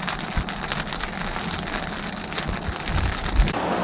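Rain pattering on a tent, heard from inside: faint, quick, irregular ticking with a few low thuds. Near the end it gives way to a steady outdoor hiss.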